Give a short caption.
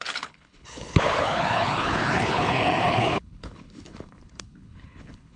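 Dry sticks and branches snapping as they are broken up for campfire kindling: a run of sharp cracks at irregular intervals, with thunks of firewood being set down.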